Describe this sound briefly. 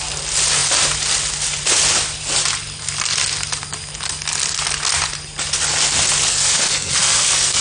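Cellophane-wrapped packs of foil balloons being handled and shifted, the plastic wrap crinkling on and off.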